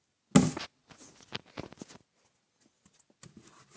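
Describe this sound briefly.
A cardboard Priority Mail shipping box being handled.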